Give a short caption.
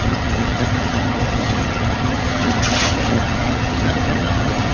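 A kitchen knife slicing strips of netted rind off a muskmelon in a few short strokes, over a steady background hum with a constant low tone.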